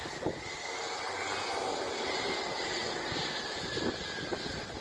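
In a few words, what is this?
aircraft engine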